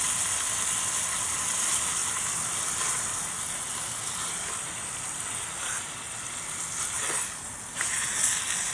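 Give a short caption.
Food sizzling in a wide, lidless pan over a wood gas stove.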